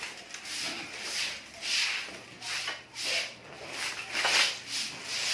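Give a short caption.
Copper winding wire being pulled, bent and stripped by hand out of a scrapped welding machine's transformer. It makes irregular scraping and rustling, with scattered sharp metallic clicks.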